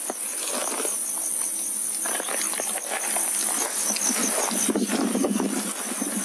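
Night insects chirping steadily in a high, shrill, pulsing trill, with a rustling crackle that grows louder about four and a half seconds in.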